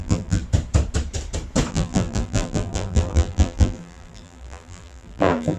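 Stippling brush dabbing on a board wet with a dark grey glaze-and-varnish coat, to texture the glaze: quick even taps, about five or six a second, that stop about three and a half seconds in. Near the end comes one sharp knock.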